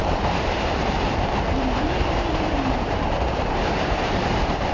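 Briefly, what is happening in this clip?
A Honda Hornet 600 motorcycle cruising at motorway speed, its engine running at a steady pitch under loud wind and road noise. There are no gear changes or revs, just an even rush throughout.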